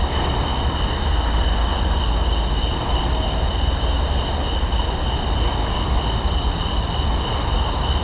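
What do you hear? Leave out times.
Crickets trilling steadily through the night: a constant chorus held on two high pitches without a break, over a low steady rumble.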